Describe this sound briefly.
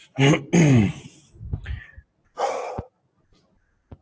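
A man breathing out hard while doing lunges.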